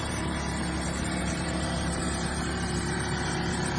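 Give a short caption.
CNC bridge saw cutting a stone slab with its water-cooled diamond blade: the spindle motor and blade give a steady, even hum and grind.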